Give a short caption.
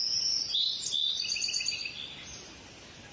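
Birds chirping and singing in repeated bursts over a steady outdoor hiss.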